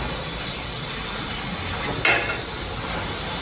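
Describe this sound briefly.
Gas torch flame hissing steadily as it heats steel rod for bending into chain links in a jig.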